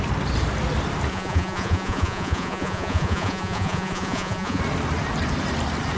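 Steady sound of flowing river water, an even rush with no separate events.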